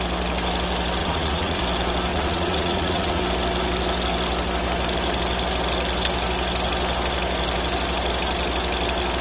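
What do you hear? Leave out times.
Steady mechanical hum and hiss of a running film projector, with a few faint clicks and no change in level.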